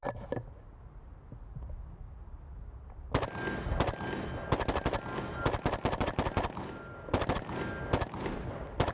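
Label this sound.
rifle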